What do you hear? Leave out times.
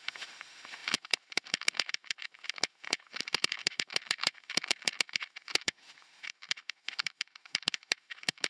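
Mountain bike rattling and clattering over rock and loose dirt: rapid, irregular knocks and rattles from the bike, with a steady hiss of tyres on the trail.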